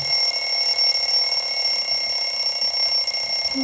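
An alarm clock ringing steadily for nearly four seconds, then cutting off suddenly near the end.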